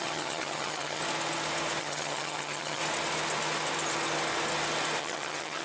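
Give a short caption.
Iseki Japan 4075 combine harvester running as it cuts rice, with a steady hum and growing steadily louder as it comes closer.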